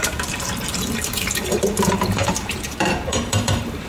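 Chunks of marinated chicken scraped from a glass bowl and dropping into a pot of thick creamy tomato sauce as it is stirred, with soft wet plops and squelches. About three seconds in come several sharp clicks of the utensils against the bowl and the steel pot.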